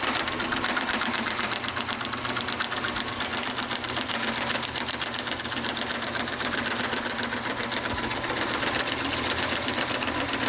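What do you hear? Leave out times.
Electric home sewing machine stitching a seam through layers of heavy reflective tarp.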